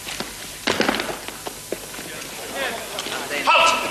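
Footsteps of a group of men shuffling and moving off, with a sharp knock about a second in and scattered small clicks. Faint low voices run underneath, and there is a short loud call near the end.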